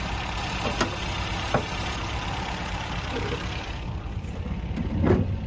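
1969 MGB's 1.8-litre four-cylinder engine with twin SU carburettors idling steadily, with a single thump about four and a half seconds in.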